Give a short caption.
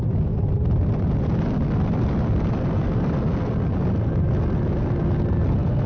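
Steady rush of wind buffeting the microphone of a camera mounted on a moving motorcycle, mixed with the bike's engine and road noise at cruising speed.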